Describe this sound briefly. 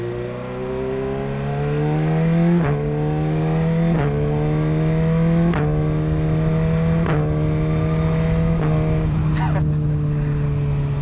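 Suzuki GSX-R1000 inline-four engine accelerating through a run of quick upshifts, its note climbing and dropping back at each shift.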